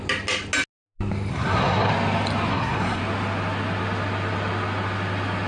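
A metal ladle clinks a few times against a glass baking dish while basting a roast turkey, then a steady hiss.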